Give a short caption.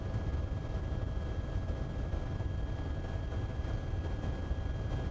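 Helicopter in flight heard from inside the cabin: a loud, steady deep rumble from the rotor and engines.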